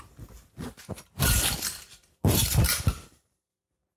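Stainless steel potato ricer clanking and rattling as it is handled and its hinged handles worked, in two short bursts of sharp metallic clatter. The sound cuts off suddenly near the end.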